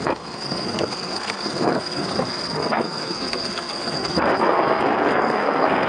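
Wind rushing over the microphone of a moving bicycle, with scattered knocks and rattles from the ride and a thin, steady high-pitched whine. About three-quarters of the way in, the wind rush turns louder and steadier.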